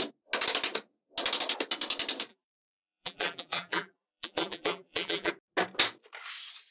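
Small neodymium magnetic balls clicking sharply against each other as rows and sheets are pressed and snapped together. The clicks come in fast rattling runs at first, then in quicker separate groups, with a short soft hiss near the end.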